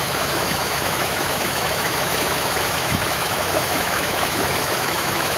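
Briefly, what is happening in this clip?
Shallow stream rushing over rocks below a culvert: a steady, even rush of water.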